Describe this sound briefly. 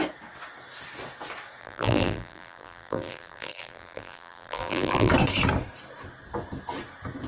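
Metal spatula scraping and clattering against a wok as vegetables are stir-fried, in irregular strokes with short pauses.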